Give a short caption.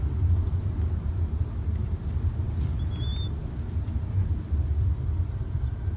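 Newly hatched pigeon squab peeping.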